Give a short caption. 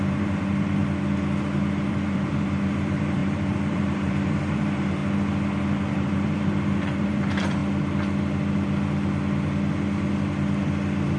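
Hitachi excavator's diesel engine running at a steady, unchanging speed.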